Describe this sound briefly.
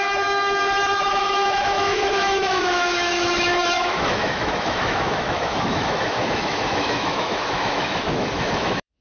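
A train horn sounds loud and long, its pitch dropping slightly just before it stops. Loud rushing, rattling train noise follows, heard from inside a moving coach. After a brief break, a quieter, steady horn from an approaching train plays, with a few sharp clicks.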